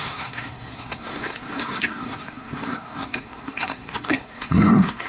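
A man chewing a mouthful of burger, with faint wet mouth clicks. Near the end comes a short, loud vocal sound from him.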